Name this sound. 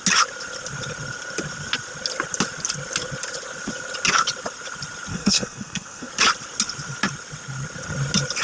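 sizzling pan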